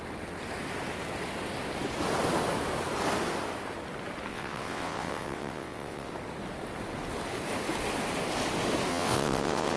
椰油村, Koto island - sound of the waves
sound of the waves
Zoom H2n MS +XY
Taitung County, Taiwan